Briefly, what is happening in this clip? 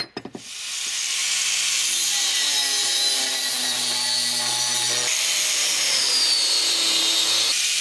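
A few sharp knocks.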